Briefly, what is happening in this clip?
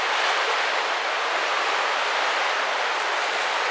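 Steady, even rush of sea water and wind heard from a cruise ship under way at sea.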